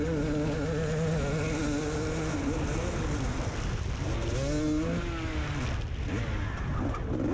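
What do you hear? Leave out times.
KTM 250 SX two-stroke single-cylinder motocross engine, heard close from the rider's onboard camera, revving up and down over and over as the bike accelerates, shifts and backs off around the track.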